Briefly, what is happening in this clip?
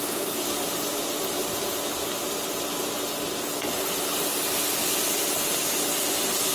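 Onions and portobello mushrooms sizzling steadily in olive oil in a pot as they cook down.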